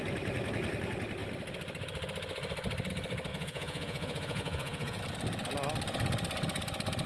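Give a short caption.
Outboard motors of small fishing boats running steadily under way.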